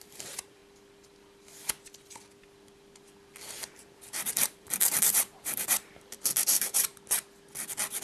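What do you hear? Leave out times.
Nail file rasping against the edges of cut false nail tips, shaping their corners. A few light ticks come first.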